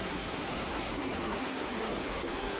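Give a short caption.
Steady rush of a small mountain stream running over a rocky bed, an even hiss with no breaks.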